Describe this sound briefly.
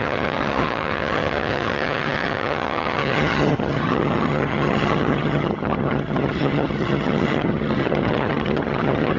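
Boeing 777-300ER's GE90-115B jet engines running at low power as the airliner taxis, a steady rushing whine.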